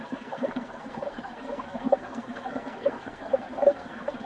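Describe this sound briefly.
A small, shallow stream running over rocks: a steady flow of water with many quick little splashes.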